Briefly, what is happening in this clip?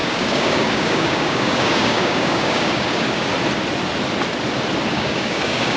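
Seawater surging and washing over shoreline rocks, a steady hiss of surf with gentle swells.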